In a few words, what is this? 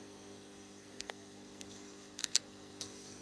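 hum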